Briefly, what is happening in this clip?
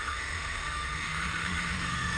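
Racing kart engine, close up from on board, revving up along the straights and dropping back as it slows for corners.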